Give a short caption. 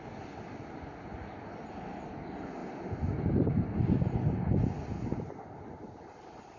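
Class 60 diesel locomotive hauling a loaded oil train, heard as a faint, steady rumble receding into the distance.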